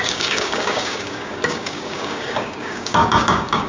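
Wooden slotted spatula stirring chicken in a thin yogurt-and-almond gravy in a non-stick pot, over a steady simmering sizzle. About three seconds in comes a short run of knocks and scrapes of the spatula against the pot.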